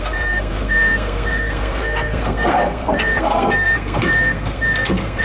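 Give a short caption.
Komatsu PC200LC excavator's diesel engine running as it tracks up onto a lowboy trailer.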